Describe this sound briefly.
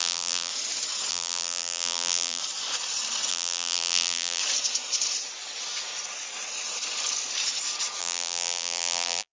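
Jet of steam from a steam cleaner's wand hissing steadily as it blasts over an engine bay.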